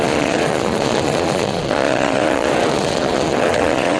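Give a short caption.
Off-road racing motorcycle engine revving hard, its pitch climbing and dropping again and again as the rider works the throttle and gears over rough desert trail.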